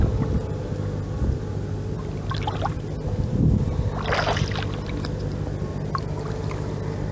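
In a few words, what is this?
water splashing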